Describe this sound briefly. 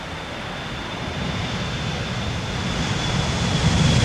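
Jet airliner taking off.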